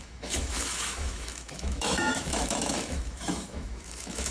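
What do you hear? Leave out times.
Plastic-wrapped hard-anodized pots handled in a cardboard box.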